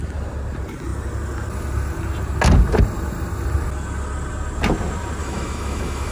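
Electric sunroof motor of a 1998 BMW 328is coupe running with a faint whine over a low steady hum. It is preceded by two heavy thuds about two and a half seconds in and a click about four and a half seconds in.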